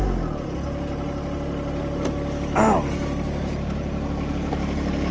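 Engine running fast, then slowing down about half a second in and settling to a steady idle.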